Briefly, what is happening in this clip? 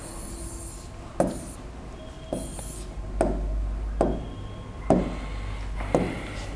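A hand sweeping and rubbing across an interactive touchscreen whiteboard to erase it.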